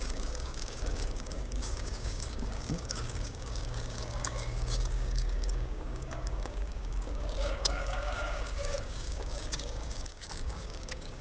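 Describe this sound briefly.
Roosters crowing and chickens clucking in the background several times, over a low steady rumble. Close by, scattered clicks and rustling from hands in plastic gloves tearing roast chicken apart and from chewing.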